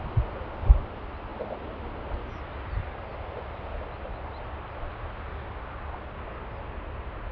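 Steady outdoor background noise with a few short, dull low thumps, the loudest about a second in.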